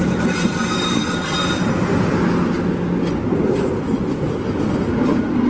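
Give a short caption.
Passenger train coaches rolling past at close range over freshly relaid rail on concrete sleepers: a steady rumble of wheels on rail with scattered clicks.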